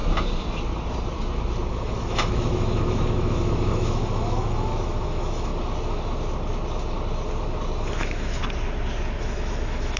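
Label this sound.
bus engine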